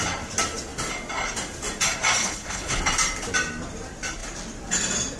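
Dishes and cutlery clattering in a restaurant or kitchen: a dozen or so irregular clinks and knocks, a few of them ringing briefly.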